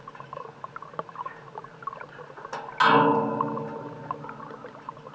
Grybeliai, Lithuania, metallic bridge constructions
frozen pond and metallic bridge construction on it